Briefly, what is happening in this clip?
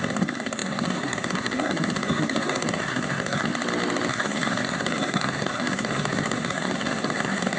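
KnB .61 two-stroke glow engine on a large twin-engine RC model plane running steadily at idle, with a glow-plug igniter attached.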